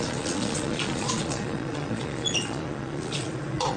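Water being poured away into a sink, splashing and dripping in small irregular spatters, with a sharp knock about three and a half seconds in, over a steady low hum.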